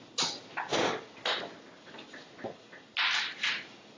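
A refrigerator door shut with a thud about a second in, among several lighter knocks and handling sounds.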